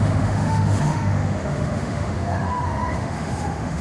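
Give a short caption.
Outdoor background of distant traffic, a steady low rumble, with faint short tones that step up and down over it.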